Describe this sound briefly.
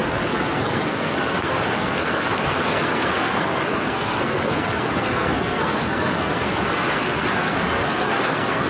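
Ocean surf breaking on rocks.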